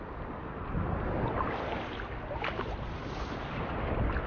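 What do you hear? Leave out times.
Water sloshing and splashing around hands holding a juvenile Goliath grouper under the surface to release it. Wind rumbles on the microphone throughout.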